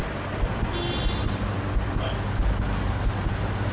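Street traffic noise: a steady wash of road sound with scattered low thumps, and a faint high tone briefly about a second in.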